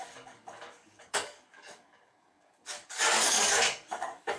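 Rough noisy scrapes in a small room: a brief one, then a louder scrape about a second long about three seconds in, followed by two short ones.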